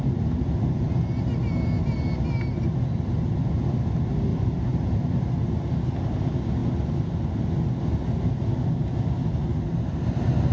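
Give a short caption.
Steady cabin noise inside a Boeing 777 airliner on its descent.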